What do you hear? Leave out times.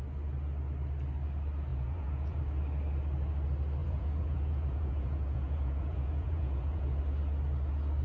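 Low, steady engine rumble of a large ship passing in fog, slowly growing louder.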